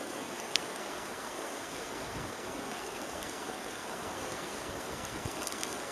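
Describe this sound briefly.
River water flowing past, a steady, even rush of current with no let-up.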